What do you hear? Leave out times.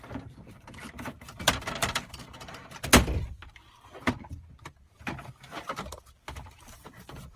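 Plastic dash trim bezel of a 2007–2013 Chevrolet/GMC full-size truck being pried and pulled off by hand: a string of sharp clicks, snaps and knocks as its retaining clips let go and the panel rattles against the dash.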